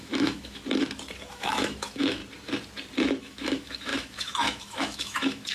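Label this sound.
ice chewing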